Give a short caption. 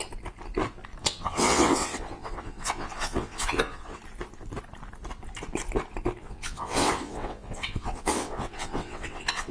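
Close-miked eating of boiled pork and soup.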